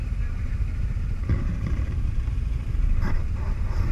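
ATV engines idling in a low, steady rumble, with a brief knock near the end.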